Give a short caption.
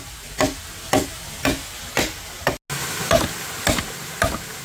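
Chopping with a knife on a board.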